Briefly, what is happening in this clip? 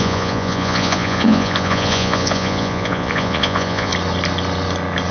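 Keurig K-Cafe single-serve coffee maker brewing a 10-ounce cup: a thin stream of coffee pouring steadily into a glass mug over a steady machine hum, the splashing slowly softening as the mug fills.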